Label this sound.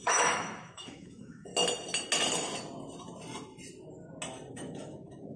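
metal pipes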